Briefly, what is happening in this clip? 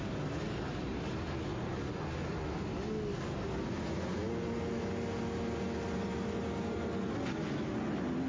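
A field of motocross bikes at a race start, led by the rider's own KTM 250 SX-F four-stroke single heard from onboard: engines held at steady revs.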